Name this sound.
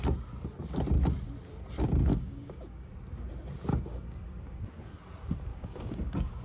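brake pedal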